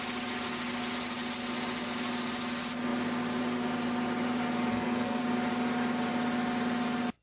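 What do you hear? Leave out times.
Ultra-high-pressure water jet (1000–2500 bar) stripping paint and rust from ship steel for painting: a steady loud hiss over the steady hum of the high-pressure pump unit.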